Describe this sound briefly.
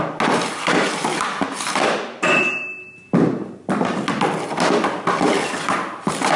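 Hockey snap shots with an Easton Synergy EQ50 stick off a plastic shooting board: repeated clacks of the blade and puck on the board.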